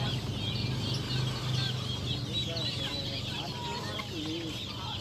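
Many small caged birds chirping without pause, with a chicken clucking now and then underneath.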